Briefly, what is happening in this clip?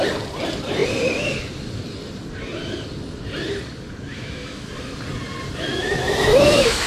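Electric RC monster truck (Traxxas X-Maxx) revving and driving, its motor whine rising and falling several times as it plows through a pile of dry leaves.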